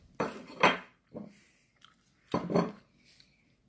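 Dishes and cutlery clattering in a few short bursts as things on a table are handled: twice in the first second, once briefly around a second and a half, and once more just past the middle.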